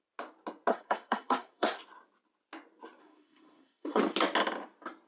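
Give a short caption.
Small metal tool clicking and tapping against a guitar's tuning machines as they are worked loose: a quick run of about seven taps.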